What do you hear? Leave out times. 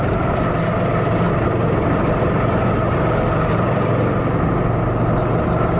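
Go-kart engine running at a steady, unchanging pitch, heard close up from the driver's seat.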